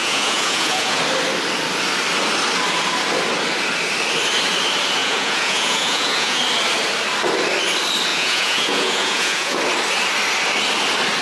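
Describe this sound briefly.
Several 1/10-scale electric 4WD short course RC trucks racing on a dirt track: electric motors whining up and down in pitch as they accelerate and brake, over the hiss of tyres on dirt.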